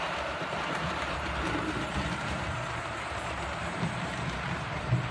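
OO gauge model trains running on the layout: a steady whirr of the small electric motors and wheels rolling on the track, with light clicks over the rail joints and a few louder ones near the end.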